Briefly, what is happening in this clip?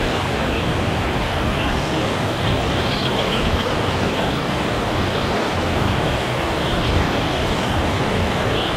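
Steady outdoor nature ambience: an even rushing hiss with faint, high bird chirps now and then.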